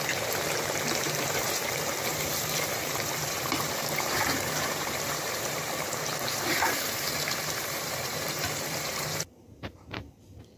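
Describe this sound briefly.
Fish pieces sizzling in oily masala in an aluminium pot, with a metal slotted spoon scraping and tapping against the pot now and then.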